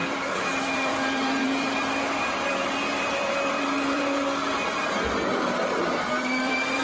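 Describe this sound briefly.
Royal commercial upright vacuum running steadily on carpet, a constant motor whine whose pitch wavers slightly as the head is worked back and forth. A few louder swishes come with the strokes.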